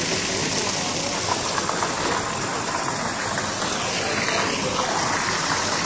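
Steady splashing hiss of water falling from an artificial waterfall down a rock wall into a pool.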